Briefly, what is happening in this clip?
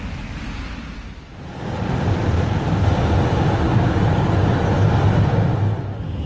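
Tram and street-traffic running noise in short clips joined by cuts: a steady running noise.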